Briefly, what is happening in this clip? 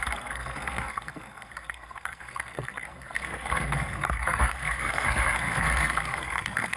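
Whitewater rushing and waves slapping and splashing over a kayak's bow onto a bow-mounted GoPro as it runs a rapid, a dense noisy roar with a low rumble.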